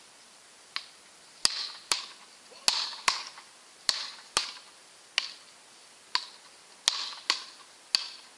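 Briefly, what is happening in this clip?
A ball struck back and forth on paddle rackets in a fast rally.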